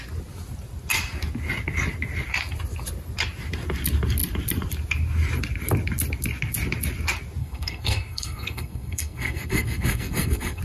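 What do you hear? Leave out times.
Wire-bristled carpet brush scratching back and forth through carpet pile, brushing the fibres of a carpet patch repair.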